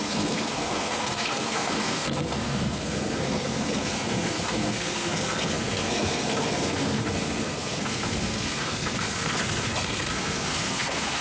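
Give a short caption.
Heavy rain pouring onto pavement and lawn in a thunderstorm, with thunder rumbling low underneath.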